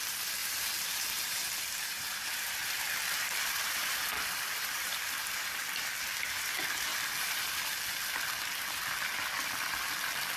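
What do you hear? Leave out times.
Half-cooked rice frying in oil in a nonstick pan: a steady sizzle, with occasional small clicks as a wooden spatula stirs and pushes it around.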